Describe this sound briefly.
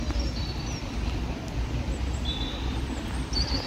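Songbirds chirping in short, scattered calls over a steady low outdoor rumble.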